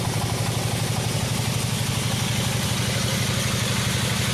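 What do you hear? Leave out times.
Band sawmill running steadily, its drive giving a constant low hum.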